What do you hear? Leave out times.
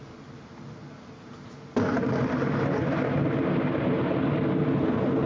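Close thunderclap over heavy rain.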